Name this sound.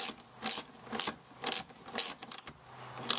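ratchet wrench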